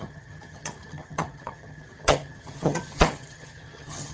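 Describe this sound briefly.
Irregular clicks, knocks and rattles of a Toyota Previa's door handle and trim parts being handled and fitted back into the front door.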